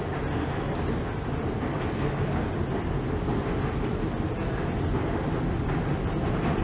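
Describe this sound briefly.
Steady, rumbling and clattering machinery noise inside a London Underground station, growing gradually louder as the escalators are reached.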